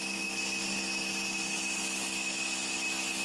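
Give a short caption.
Pressure washer running while its jet rinses snow foam off a car bonnet: a steady motor hum with a high whine and a hiss of spraying water.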